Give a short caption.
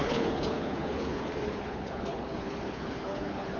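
Steady city street traffic: vehicles running through an intersection.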